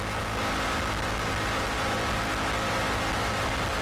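High-performance race jet boat's engine running at speed with a steady, unchanging pitch, heard from on board the boat.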